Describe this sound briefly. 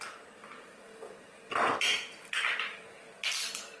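Hand-held metal nutcracker cracking walnuts.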